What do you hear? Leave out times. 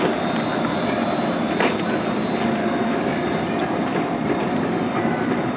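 Vivian Conveyors mobile belt conveyor running steadily under load, its electric motor drive and rubber belt making a continuous mechanical noise with a thin high whine.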